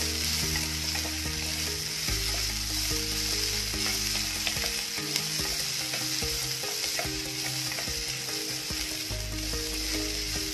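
Chopped onions and peanuts sautéing in coconut oil in a nonstick pan, a steady sizzle while a wooden spatula stirs and scrapes them.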